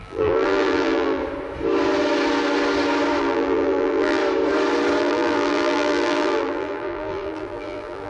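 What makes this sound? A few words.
steam whistle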